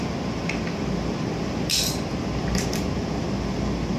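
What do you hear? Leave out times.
A small plastic sachet of ginger-garlic paste being crinkled and cut open: scattered sharp crackles and snips in short clusters.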